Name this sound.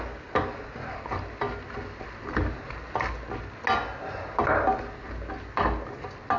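spoon stirring pot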